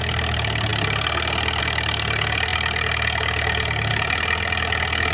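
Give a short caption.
Four-cylinder water-cooled Waukesha FC engine of a Clark CA-1 airborne bulldozer running steadily as the small crawler dozer is driven, its note dipping briefly a few times.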